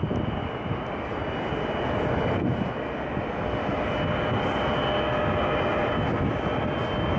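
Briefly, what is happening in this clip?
Jet airliner engines running at the de-icing pad: a steady whine over a broad rushing noise that swells and drops off abruptly several times.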